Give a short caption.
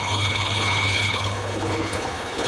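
Wood lathe running with a steady motor hum while a flat scraper is held against the spinning wooden spindle, scraping the wood.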